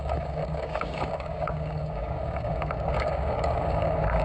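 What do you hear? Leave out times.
Bicycle rolling along a wooden boardwalk: a steady rumble from the tyres on the planks, with frequent small clacks and rattles.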